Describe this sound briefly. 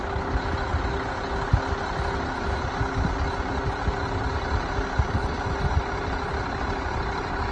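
Scania R560 truck's V8 diesel running steadily at idle to drive the loader crane's hydraulics while the boom is raised and telescoped out.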